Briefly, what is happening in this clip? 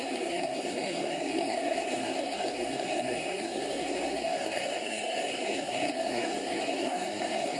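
Shop-Vac wet/dry shop vacuum running steadily, its motor hum and the rush of air through the hose and floor nozzle holding at one even level.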